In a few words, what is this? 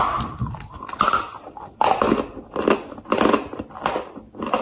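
chewing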